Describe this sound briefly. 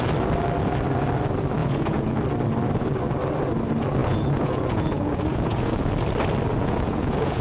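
Toyota Corolla rally car's engine under hard acceleration, heard from inside the cabin.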